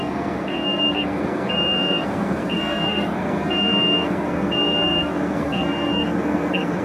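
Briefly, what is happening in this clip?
Kubota compact track loader running steadily while dozing dirt.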